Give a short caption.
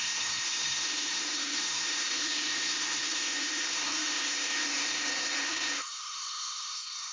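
Corded jigsaw cutting through a thin beadboard panel.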